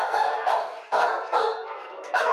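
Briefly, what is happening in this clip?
Many shelter dogs barking over one another, loud and almost without pause.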